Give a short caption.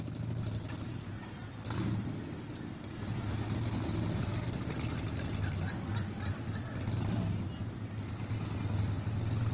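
Motorcycle engines rumbling as the bikes ride past slowly.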